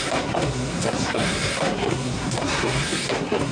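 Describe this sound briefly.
Paper take-away box forming machine running.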